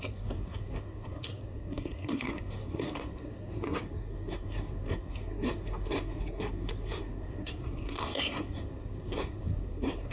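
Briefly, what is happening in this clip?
Chewing and crunching while eating cooked wild bird and raw greens by hand: a run of small bites and mouth clicks, with a few louder crunches spread through it.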